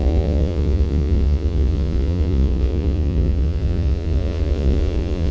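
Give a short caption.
A BMW F650 GS Twin motorcycle on the move: heavy wind rumble on the microphone over its parallel-twin engine, whose revs rise a few times as it pulls.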